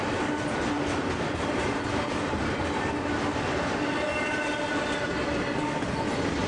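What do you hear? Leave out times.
Double-stack intermodal freight train of container-laden well cars rolling past at track speed: a continuous loud rush and rumble of steel wheels on rail, with steady whining tones running through it.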